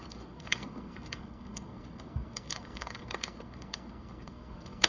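Hands handling a mailer envelope and picking at a small plastic bag holding a PVC patch: light crinkling and scattered small clicks, with one sharper click near the end.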